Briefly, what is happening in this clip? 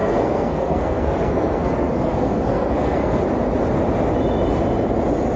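New York City subway trains of R62A and R142 cars moving through the station, a dense steady rumble of steel wheels on rails with brief faint wheel squeals.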